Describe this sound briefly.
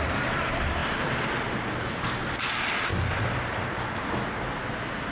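Ice hockey play close up.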